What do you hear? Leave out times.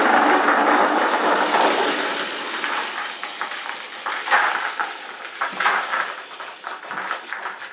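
Grain spod mix of peas, corn, wheat and hemp poured from a stainless steel pot into a plastic bucket.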